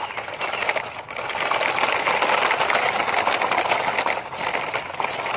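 Plastic toy dump trucks' wheels rolling through wet gravel and mud, a dense crunching rattle that builds to its loudest in the middle and eases toward the end.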